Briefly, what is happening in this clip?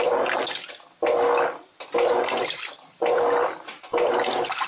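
Electrolux Turbo Economia 12 kg (LTE 12) top-load washing machine in its agitation stage with a load of microfibre blankets.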